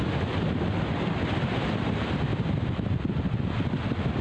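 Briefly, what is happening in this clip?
Strong wind buffeting the microphone in a steady, loud rush, with sea waves washing over the rocks underneath.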